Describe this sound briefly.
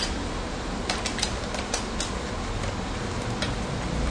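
Computer keyboard being typed on.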